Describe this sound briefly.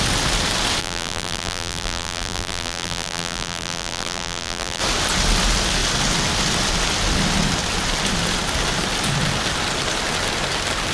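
Steady rain falling.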